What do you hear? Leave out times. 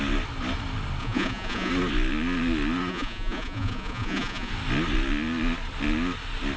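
2014 Honda CRF450 motocross bike's single-cylinder four-stroke engine, heard from the rider's helmet, revving up and shifting again and again, each run a rising pitch.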